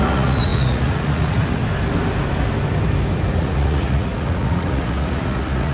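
Steady low rumble of road traffic, with a brief high squeak just under a second in.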